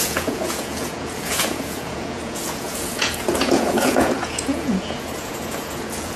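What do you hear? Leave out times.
Handling noise of a new leather tote being unwrapped: protective wrapping rustling and the detachable strap's metal hardware giving light clinks, in scattered short bursts.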